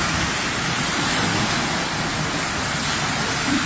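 Swimming pool water sloshing in waves and spilling over the pool edge, a steady rushing wash, the pool shaken by a strong earthquake.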